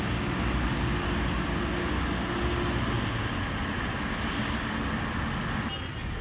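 Outdoor street ambience: a steady low rumble of engines and traffic, with a faint hum that comes and goes. It drops abruptly to a quieter rumble about five and a half seconds in.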